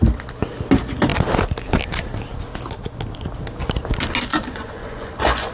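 Scattered clicks, taps and light rustling from test leads and clips being handled and moved into place on a circuit board, with a louder cluster of knocks near the end.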